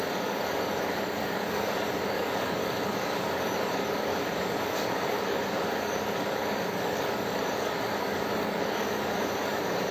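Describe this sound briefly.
Continuous loud ship's engine-room machinery noise: a steady din with several constant hum tones that does not change.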